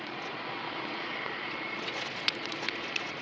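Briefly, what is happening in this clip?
Steady distant rush of an Embraer E190-E2's Pratt & Whitney PW1900G geared turbofans, with a thin high whine, as the jet rolls along the runway. A few sharp clicks cut through.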